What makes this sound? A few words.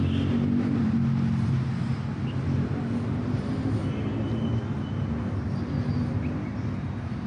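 traffic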